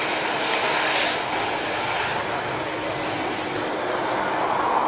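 Boeing 757 airliner's jet engines running steadily as it rolls past, heard as a high, even hiss with a low rumble beneath.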